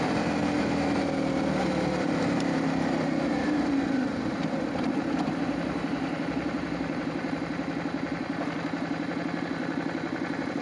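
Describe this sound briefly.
Motorcycle engine running while riding, its note rising and falling as the revs change.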